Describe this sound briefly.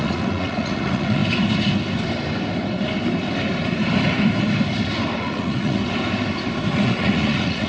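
Container freight wagons rolling past close by, steel wheels running on the rails in a steady loud rumble.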